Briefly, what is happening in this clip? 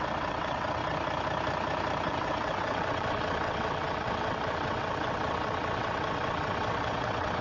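Cummins N14 14-litre inline-six turbo diesel in a semi truck idling steadily; it comes in suddenly, already running.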